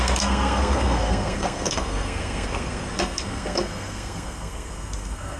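Scattered light clicks and taps as the small supplied bolt is worked against the mounting hole of an FMF quiet insert in the exhaust, the holes not lining up. Under them a low steady hum fades after about a second and a half.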